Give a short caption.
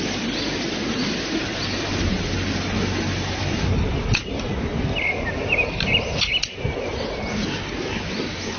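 Birds chirping over a steady rush of stream water.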